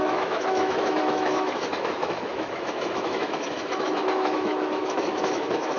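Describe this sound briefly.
Indian Railways passenger coaches rushing past at speed, wheels clattering over the rail joints.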